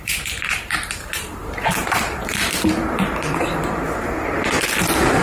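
Rubber bead-seating ring being stretched and worked around a tyre by gloved hands: a scatter of small clicks, creaks and rubbing scrapes of rubber on rubber and the rim. A steady rushing noise rises over the last second or so.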